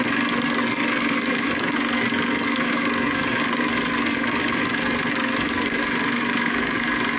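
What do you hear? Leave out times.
A steady machine-like hum and whirr, unchanging throughout.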